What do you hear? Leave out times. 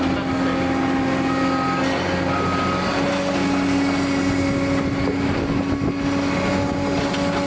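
Large demolition excavator's diesel engine running steadily close by.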